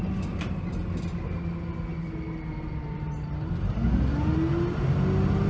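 VDL SB200 Wright Commander bus's diesel engine, heard from inside the saloon. It runs steadily with its note easing down slightly, then about three and a half seconds in it revs up, rising in pitch and getting louder as the bus accelerates.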